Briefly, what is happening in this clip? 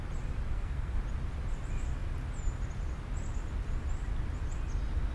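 Steady low background rumble with frequent short, high chirps of small birds in the distance.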